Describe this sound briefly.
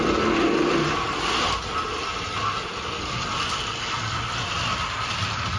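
Battery-powered motorized Thomas & Friends toy engine running along plastic track while pulling a trailer, its small motor whirring at a steady pitch.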